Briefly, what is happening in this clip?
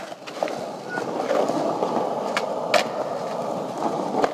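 Skateboard wheels rolling over rough, cracked concrete.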